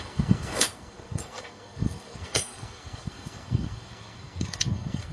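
Hand tools and small metal parts clinking and knocking while the head cover is fitted onto a four-stroke brush cutter engine: a few sharp metallic clicks, one ringing briefly, among low bumps of handling.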